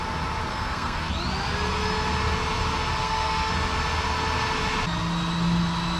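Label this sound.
motor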